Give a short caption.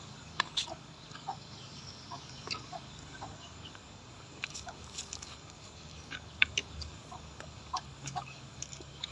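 Eating sounds: metal spoons clinking and scraping on clay plates, in many short sharp clicks, with chewing.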